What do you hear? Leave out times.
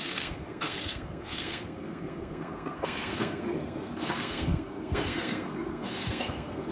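Angle grinder grinding steel square tubing.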